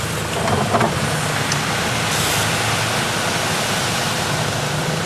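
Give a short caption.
Camper bus engine idling while stopped, heard from inside the cab with the side window open, as a steady low rumble.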